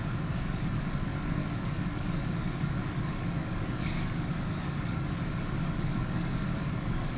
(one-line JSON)
{"title": "Kongjiang Road, Yangpu District - Line 8 (Shanghai Metro)", "date": "2013-11-26 14:58:00", "description": "from Middle Yanji Road Station to Anshan Xincun Station, Binaural recording, Zoom H6+ Soundman OKM II", "latitude": "31.28", "longitude": "121.52", "altitude": "17", "timezone": "Asia/Shanghai"}